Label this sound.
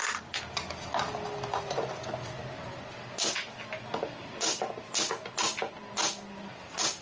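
trim router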